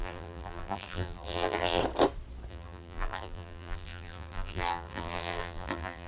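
Close-miked eating: biting into and chewing spicy chicken drumsticks and hand-fed mouthfuls of curry rice, with irregular wet mouth clicks and crunches.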